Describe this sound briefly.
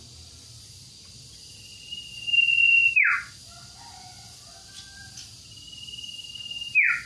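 Male common iora (cipoh) calling.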